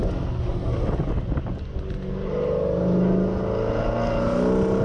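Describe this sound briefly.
Car engine and road noise heard from inside a moving car.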